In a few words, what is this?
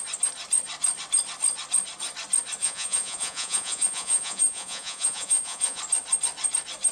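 hand file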